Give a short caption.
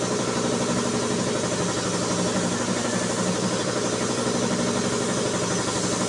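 Steady drone of shop machinery running in a car paint booth: a constant hum with an even hiss over it, unchanging throughout.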